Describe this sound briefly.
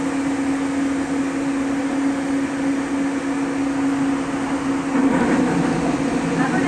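Nagoya subway 3000 series train running between stations, heard from inside the car: a continuous rumble of wheels on rail with a steady hum that swells and eases as it goes.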